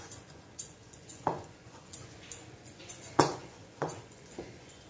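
Hands kneading sticky jaggery-and-flour dough in a steel pan, with a few knocks against the pan's metal, the loudest about three and a half seconds in.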